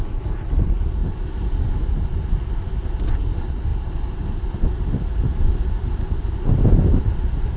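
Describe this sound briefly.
Wind buffeting the microphone of a camera on a moving road bicycle, a low uneven rumble mixed with road noise.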